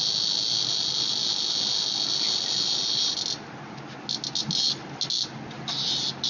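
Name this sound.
cicada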